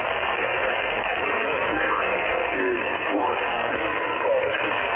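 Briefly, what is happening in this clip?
Static and hiss from an HF single-sideband aircraft channel, received on a handheld scanner.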